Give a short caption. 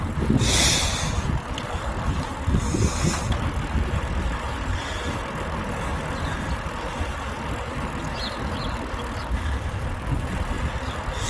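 Riding noise from a bicycle on a tarmac road: wind buffeting the handlebar-mounted phone's microphone over the rumble of the tyres.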